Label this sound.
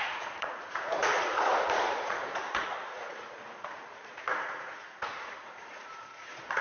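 table tennis ball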